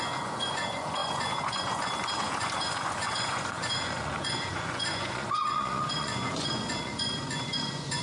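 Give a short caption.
Level-crossing bell ringing in a fast, even beat throughout.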